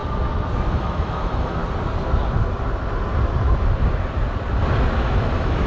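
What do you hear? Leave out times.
Steady low wind rumble on the microphone of a camera riding on an electric bike, over street traffic noise.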